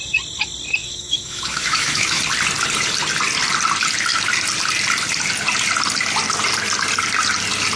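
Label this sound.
water flow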